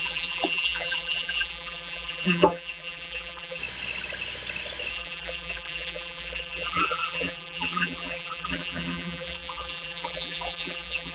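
Running band sawmill with a steady hiss and high whine, and scattered knocks of heavy timber being shifted on the log carriage, the loudest about two seconds in.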